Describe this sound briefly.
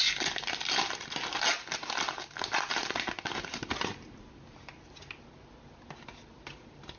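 Foil wrapper of a Pokémon trading card booster pack being torn open and crinkled.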